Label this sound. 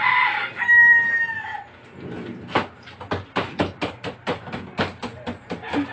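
rooster, ice chopping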